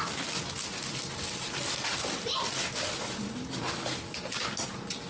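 Rustling and crinkling of a fabric reusable shopping bag and plastic-wrapped grocery packets being handled and set down, with irregular crackles and knocks; the sharpest comes a little over one and a half seconds in.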